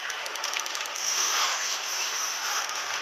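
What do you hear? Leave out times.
Fishing reel running with a fine, rapid clicking over a steady hiss.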